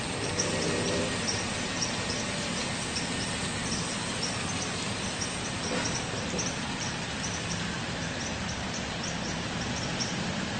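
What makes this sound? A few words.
ambience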